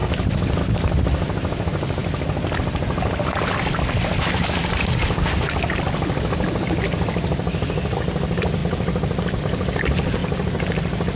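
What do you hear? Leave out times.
Steady beach ambience: waves washing on the shore, with a low rumble underneath and a few faint clicks now and then.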